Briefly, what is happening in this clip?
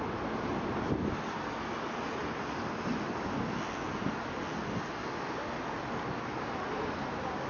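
Steady outdoor roar of city road traffic, with low wind rumble on the microphone.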